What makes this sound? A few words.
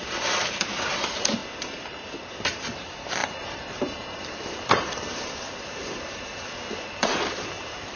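shingle removal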